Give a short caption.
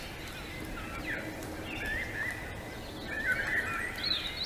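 Several songbirds singing in overlapping, chirping phrases: a pre-dawn chorus in spring forest.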